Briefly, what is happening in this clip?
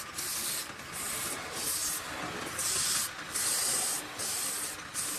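Sandpaper pressed against a spinning turned workpiece on a wood lathe: a rasping hiss that keeps breaking off briefly as the paper is eased off and pressed on again.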